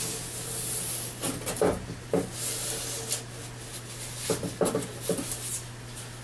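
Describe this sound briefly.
Blue painter's tape being handled, folded and pressed along the teeth of a steel handsaw blade by gloved hands: rustling and rubbing with a few sharp clicks, over a steady low hum.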